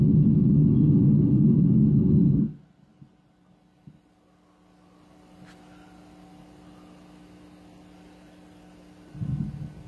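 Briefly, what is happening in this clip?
Loud, steady low rumble of a hand pressed against the phone and rubbing over its microphone.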